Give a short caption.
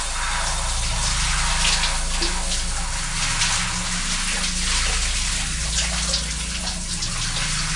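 Shower running: a steady hiss of spray falling on a person washing their hair, over a low steady hum.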